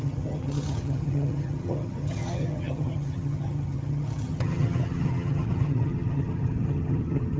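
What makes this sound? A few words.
race car engine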